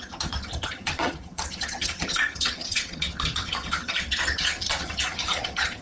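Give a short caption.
A European badger eating food off a tiled floor close to the microphone: a steady run of wet smacking and crunching clicks as it chews, with a few sharper clicks.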